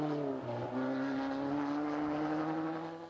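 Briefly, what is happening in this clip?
Two rally car engines revving hard as the cars drive through tight tarmac bends, one after the other.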